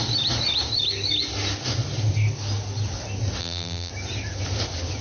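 A small bird chirping: a quick run of about six high, repeated notes in the first second and a half, then a few scattered faint chirps, over a low rumble.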